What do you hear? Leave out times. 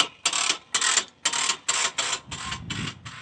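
Spring-loaded grounding-cable reel ratcheting as its coated steel ground wire is pulled out.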